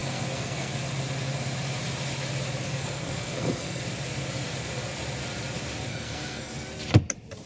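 Vehicle engine idling with the ventilation fan blowing, heard from inside the cabin: a steady low hum under an even hiss. Near the end there is a sharp click, and the hiss stops suddenly while the low hum goes on.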